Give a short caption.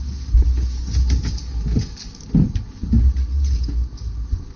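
Handling noise and footsteps from a handheld camera being carried while walking: irregular low thumps and rumbles with scattered knocks.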